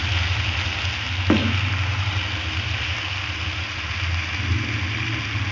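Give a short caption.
Mutton liver pieces sizzling steadily as they fry dry, with no water added, in a nonstick pan.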